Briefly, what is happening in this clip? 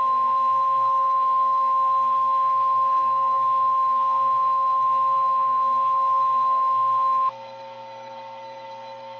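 Emergency Alert System tones.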